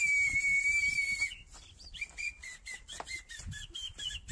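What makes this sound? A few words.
whistle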